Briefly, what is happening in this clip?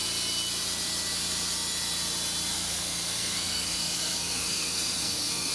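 Portable band sawmill running, its engine working steadily while the band blade saws lengthwise through a log.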